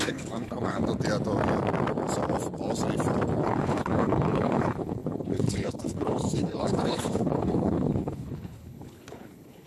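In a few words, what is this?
wind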